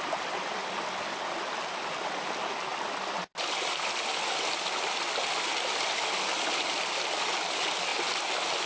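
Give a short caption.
Shallow rocky mountain stream rushing and gurgling over boulders, a steady noise of running water.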